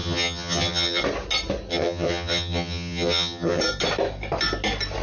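A spoon clinking and scraping against a glass mixing bowl as a flour-based playdough mixture is stirred, in quick, irregular clicks.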